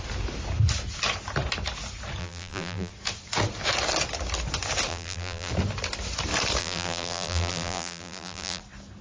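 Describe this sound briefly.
Newspaper rustling and crinkling in faint, irregular bursts as two cats wrestle on and over the sheets.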